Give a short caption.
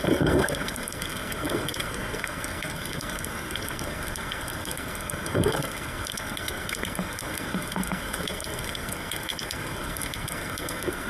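Underwater reef ambience: a continual irregular crackle of sharp clicks.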